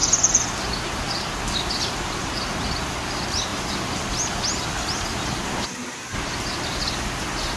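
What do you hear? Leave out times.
Steady rain falling on a stone-tiled courtyard, with rainwater running across the floor.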